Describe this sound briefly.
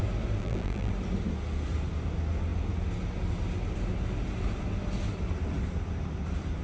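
Scania K230UB city bus running under way.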